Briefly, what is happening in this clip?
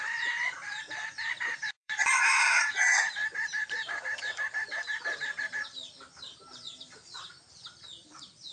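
Red junglefowl decoy roosters crowing.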